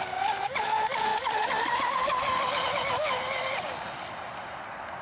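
Radio-controlled catamaran speedboat's motor running flat out, a wavering whine that climbs in pitch in the first second and fades out after about four seconds.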